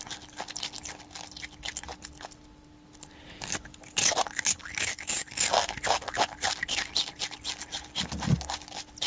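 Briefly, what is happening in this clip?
Crisp fried chicken skin crunching as it is bitten and chewed close to the microphone: a dense run of sharp crackles.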